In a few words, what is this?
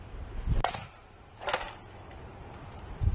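tomahawk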